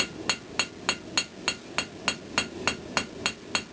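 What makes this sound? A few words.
hammer on anvil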